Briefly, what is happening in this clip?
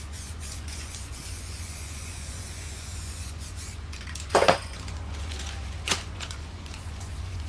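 Aerosol spray paint cans hissing as paint is sprayed in long passes onto poster board, with a few sharp clicks or knocks in between.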